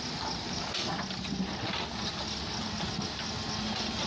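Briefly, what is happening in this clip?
JCB crawler excavator's diesel engine running steadily under load while the bucket digs into a hillside, with repeated knocks and clanks of rock and soil striking the bucket and tumbling down.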